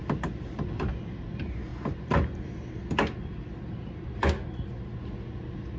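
Knife chopping 100% chocolate into small pieces: a run of irregular sharp knocks, with three louder strokes in the middle.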